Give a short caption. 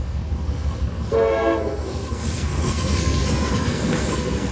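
Freight train passing close by: CSX diesel locomotives run past.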